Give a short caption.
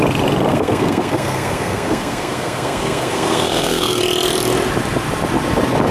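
Motorcycle ride through town traffic.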